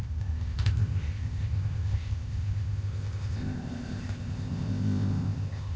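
Quad (ATV) engine running as the machine rides slowly along, its pitch rising about three and a half seconds in and easing back near the end, with a sharp click about half a second in.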